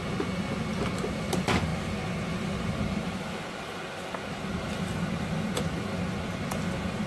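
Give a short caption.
Steady low appliance hum in a small kitchen.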